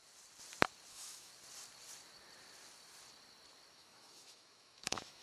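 Steady high-pitched chirring of insects in the grass. A sharp click comes about half a second in, soft rustling follows, and a quick cluster of clicks comes near the end.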